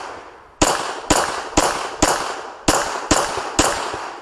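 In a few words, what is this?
pistol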